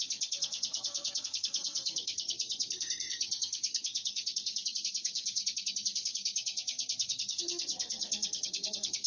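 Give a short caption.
Hill prinia (ciblek gunung) singing in the fast, buzzing 'konslet' style: a continuous high-pitched rapid chatter with no pause.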